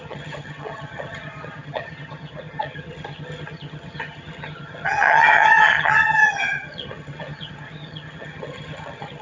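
A rooster crowing once, about halfway through, in a drawn-out two-part call, over a steady low hum.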